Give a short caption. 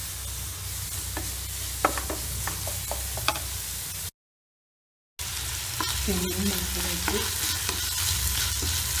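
Marinated prawns sizzling in hot oil in a nonstick pan as they are stirred with a wooden spatula. The spatula knocks against the pan now and then.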